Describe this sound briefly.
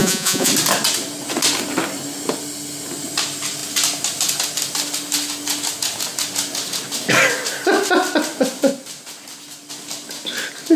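A dog barking.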